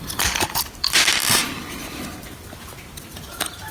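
Hard plastic clicking and scraping as the inner part of a 7-way round trailer connector socket is worked out by hand: a sharp click about half a second in, then another click with a short scraping rasp, and a couple of faint ticks near the end.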